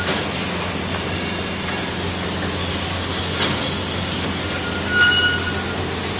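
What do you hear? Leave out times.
Automatic roti-making machine running.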